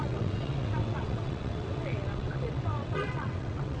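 Steady street traffic rumble with voices over it, and a brief, loud, high tone about three seconds in.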